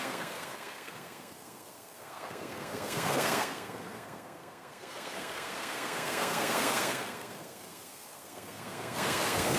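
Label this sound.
ocean waves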